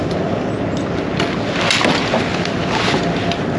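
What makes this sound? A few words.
knock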